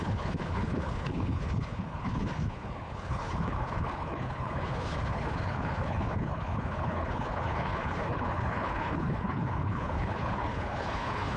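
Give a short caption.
Steady rumble of a Tri-Rail commuter train moving away from the crossing, mixed with road traffic noise.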